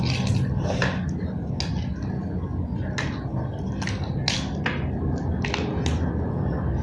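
Small plastic Lego pieces clicking as minifigure parts are snapped together and handled: about a dozen sharp, irregular clicks over a steady low hum.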